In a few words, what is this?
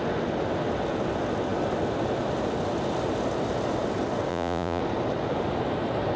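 jet engine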